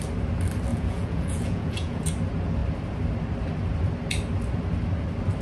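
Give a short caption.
Crab leg shells cracking and snapping as they are pulled apart by hand, about a dozen short sharp clicks scattered over a steady low background hum.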